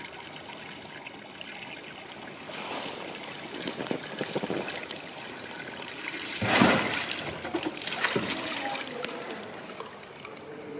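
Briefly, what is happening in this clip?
Young polar bear moving in and drinking from shallow pool water.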